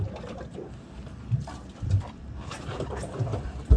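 Deck noise aboard a small fishing boat at sea: scattered small clicks and knocks, and a few low thumps, over a light steady hiss of wind and water.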